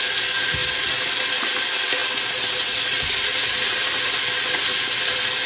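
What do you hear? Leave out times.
Hot vegetable oil sizzling steadily in a pot as raw sirloin pieces are laid in one by one to brown.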